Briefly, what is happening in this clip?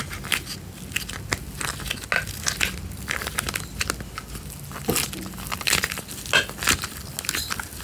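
Soft modelling clay being pulled out of a clear plastic compartment tray by hand: irregular crinkling and tearing with sharp plastic clicks.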